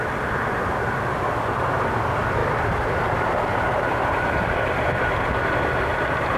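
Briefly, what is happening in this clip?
BNSF GE diesel-electric locomotives working hard at the head of a loaded grain train, a steady engine rumble that grows slightly louder as the train approaches.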